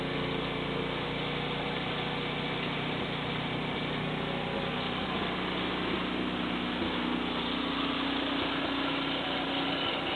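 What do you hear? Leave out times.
Two-stage petrol snowblower engine running steadily under load while the machine is steered and driven forward, its pitch shifting slightly.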